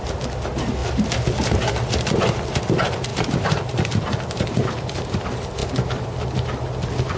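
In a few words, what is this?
horse hooves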